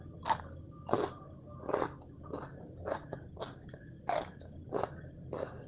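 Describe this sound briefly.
A person chewing a mouthful of food close to a lapel microphone.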